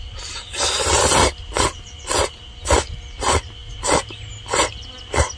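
A person slurping ramen noodles held up with chopsticks: one long slurp about half a second in, then a run of seven short eating sounds at an even pace, a little under two a second. A steady high insect tone runs underneath.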